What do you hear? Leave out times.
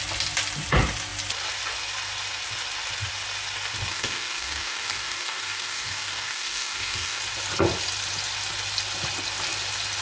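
Potatoes and vegetables sizzling in a frying pan, with a few sharp knocks against the pan.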